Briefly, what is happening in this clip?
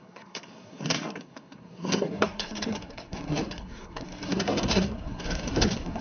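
A discarded sheet-metal electric stove being shifted and dragged over asphalt.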